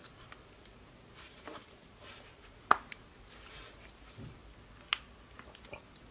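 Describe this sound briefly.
Thick, dough-like marshmallow slime being stretched and squeezed by hand: faint sticky squishing with a few short sharp clicks and pops.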